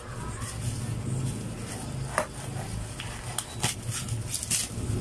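Black bubble-wrap plastic and packing tape being pulled and cut open with a knife: scattered crinkles, scrapes and a few sharp clicks, over a low steady hum.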